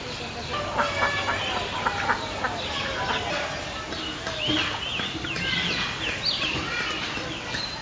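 Farmyard fowl calling in a scatter of short calls, with a quick run of rise-and-fall chirps about four and a half seconds in.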